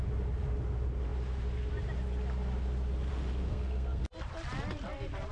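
Outrigger boat's engine running steadily under way, with wind on the microphone. The drone cuts off abruptly a little over three and a half seconds in, giving way to several people's voices over water.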